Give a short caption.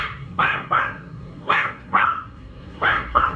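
A dog barking over and over in short runs of two or three barks.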